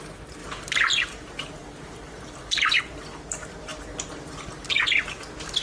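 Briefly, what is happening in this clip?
Small pet parrot chirping in a cage.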